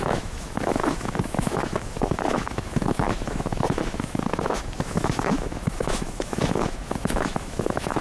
snow walk
the city, the country & me: january 6, 2016